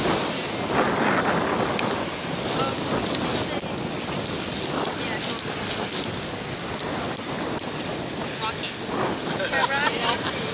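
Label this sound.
surf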